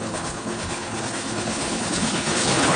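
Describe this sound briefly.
Nickel Plate Road 765, a 2-8-4 Berkshire steam locomotive, passing close with its train.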